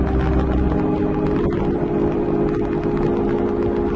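A steady hum of several held low tones, with a deeper rumble underneath that drops away about a second in.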